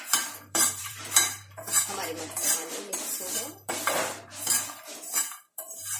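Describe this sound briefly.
Steel spoon scraping and clinking against a non-stick frying pan in quick repeated strokes while stirring roasted makhana (fox nuts), the light puffed seeds rattling across the pan.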